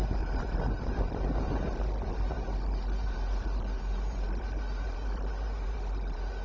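Rumble of a train moving away along the tracks, slowly fading as it recedes.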